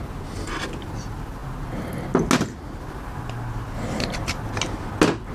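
Small metal lock-cylinder parts being handled and fitted by hand: a few sharp clicks and taps over a quiet background, the loudest about two seconds in and another near the end.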